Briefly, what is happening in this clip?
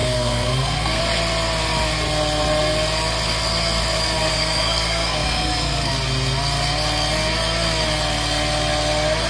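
Petrol cut-off saw (two-stroke disc cutter) cutting through tarmac with water fed onto the blade. It runs steadily throughout, its engine pitch wavering and dipping briefly a few times as the blade bites.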